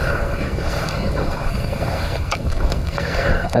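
Low wind and water noise around a fishing kayak, with a few faint clicks about halfway through.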